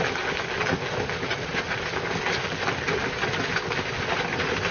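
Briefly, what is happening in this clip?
Many hooves of a cattle herd and horses clattering and crunching on a gravel road, a continuous patter of overlapping steps.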